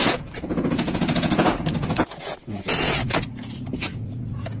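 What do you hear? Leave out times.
Cordless drill drilling and driving drywall screws into laminated board in a dozen or so short bursts, some with a squeal that rises and falls in pitch.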